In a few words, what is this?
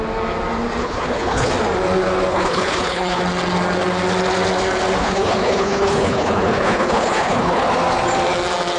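race car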